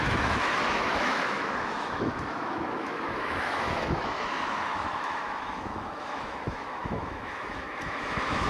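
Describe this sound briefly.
A Taiwan Railway Chu-Kuang express passenger train running past.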